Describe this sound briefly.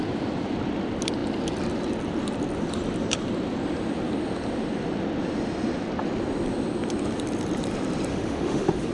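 Steady rushing of fast river current flowing out below a dam, with a few faint clicks.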